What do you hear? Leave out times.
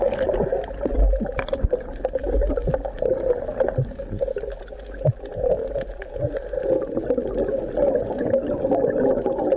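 Underwater sound picked up by an action camera in its waterproof housing: a loud, muffled churning of water with a low rumble and many scattered small clicks and knocks, opening with a splash as the camera goes under.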